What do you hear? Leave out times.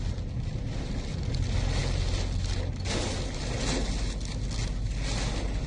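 Cyclone-strength wind and heavy rain: a steady, loud rush of wind buffeting the microphone with a deep rumble, and the hiss of driving rain.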